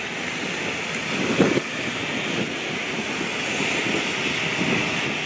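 Side-by-side utility vehicles driving slowly past, a steady engine and tyre noise that grows over the second half, with a short louder noise about a second in.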